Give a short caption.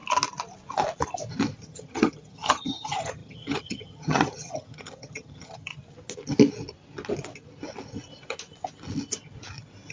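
A person biting and chewing crunchy half-roasted lumps and paste close to the microphone: irregular sharp crunches mixed with wet mouth sounds.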